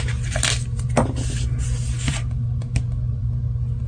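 Paper sticker sheet handled: sharp rustles and crinkles in the first second or so, then a short hiss as a sticker is peeled off its backing, with a faint click near the end, over a steady low hum.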